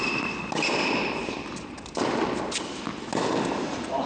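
A tennis rally: four sharp pops of the ball off racquet strings and hard court, roughly a second apart, each echoing in a large indoor hall. Short high shoe squeaks on the court come near the start.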